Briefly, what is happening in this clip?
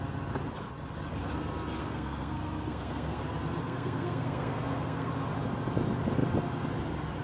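Caterpillar T180 forklift engine running.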